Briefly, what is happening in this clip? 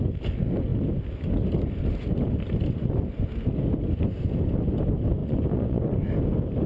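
Mountain bike riding downhill on a rough dirt singletrack: wind buffeting the microphone, mixed with the rattle and knocks of the bike over the bumpy trail.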